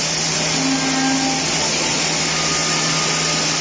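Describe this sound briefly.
Bacci Master five-axis CNC router spindle machining the edge of a wooden chair seat: a steady, loud cutting hiss over a constant low hum, with a few brief tones coming and going as the head moves.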